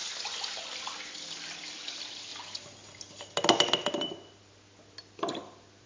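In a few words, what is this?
pouring liquid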